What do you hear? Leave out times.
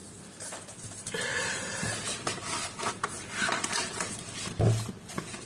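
Hands handling an open plastic Blu-ray case and its disc.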